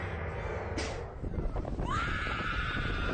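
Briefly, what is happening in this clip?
Wind rushing hard over the slingshot ride's seat-mounted camera microphone as the ride launches, with a low rumble.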